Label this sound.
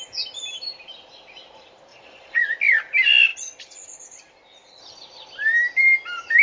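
bird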